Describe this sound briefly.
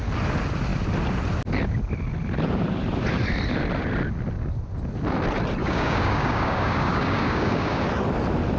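Loud wind noise buffeting the microphone of a camera on a paraglider in flight, rising and falling unevenly in gusts.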